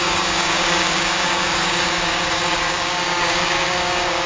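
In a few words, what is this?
drone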